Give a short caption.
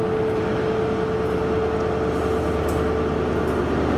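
GWR Class 43 HST power cars with MTU diesel engines.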